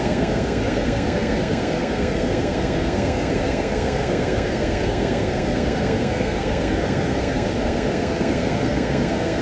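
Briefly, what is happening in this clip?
Steady white-noise hiss for sleep, even and unbroken, with no rises, drops or separate sounds.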